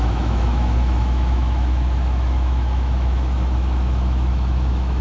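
Cessna 150's four-cylinder Continental O-200 engine and propeller running steadily, heard as a loud low hum inside the cockpit on final approach.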